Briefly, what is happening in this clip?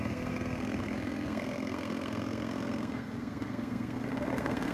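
Vintage motorcycle engine running as the bike rides along at a steady pace.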